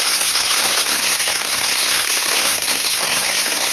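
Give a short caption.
Ground fountain firework spraying sparks and coloured stars, with a dense, continuous crackle of many small pops.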